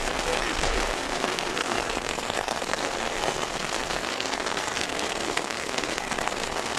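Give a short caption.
Heavy rain falling, with wind rumbling on the microphone.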